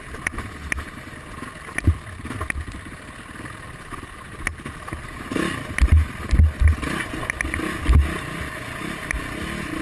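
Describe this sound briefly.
Dirt bike engine running as it rides a rough forest trail, with frequent loud knocks and thumps from bumps jolting the machine and camera.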